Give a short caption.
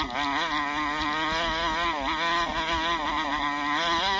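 Single-cylinder 125cc four-stroke dirt bike engine under way, revving up and down over and over as the throttle is worked.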